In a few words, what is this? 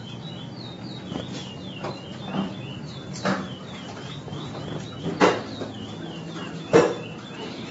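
bird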